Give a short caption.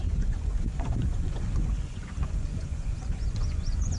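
Wind buffeting the microphone: a steady low rumble.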